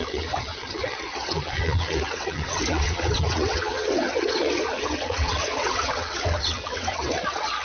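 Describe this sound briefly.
Water rushing steadily along a small earthen irrigation ditch.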